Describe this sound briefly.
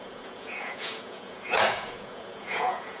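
Sharp cracks from a martial artist's explosive fa jin strikes in a Chen-style taiji form: about six loud snaps at irregular intervals with fainter ones between, each with a short echo in a small room.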